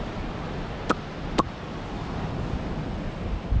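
Sea surf washing onto a sandy beach, with wind on the microphone, as a steady rushing noise. Two sharp clicks come about a second and one and a half seconds in.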